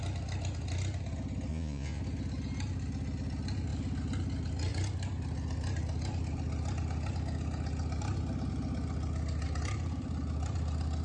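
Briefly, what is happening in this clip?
International Harvester Farmall tractor engine running steadily, heard close up from the driver's seat.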